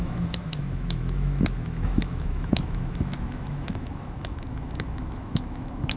rainwater dripping from the roof; some drops hitting my deadcat (what i had not realized)
the city, the country & me: april 25, 2012
99 facets of rain
Berlin, Germany